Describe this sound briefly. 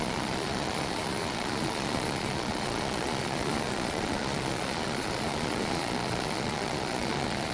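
Shallow river rushing steadily over rocks and riffles.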